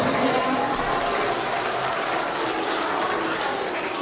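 A small crowd clapping steadily.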